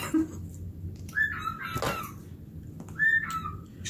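A pet's high whistle-like call, a higher note dropping to a lower one, repeated three times about two seconds apart. A short lower vocal sound comes about half a second in, and a sharp tap near the middle.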